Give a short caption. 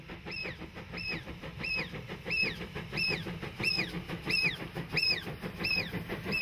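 South African Railways Class NGG11 narrow-gauge Garratt steam locomotive working a train.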